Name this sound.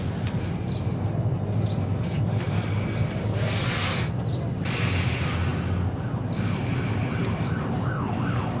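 siren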